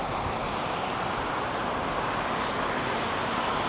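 Steady background noise of road traffic and wind on the microphone, with no distinct events.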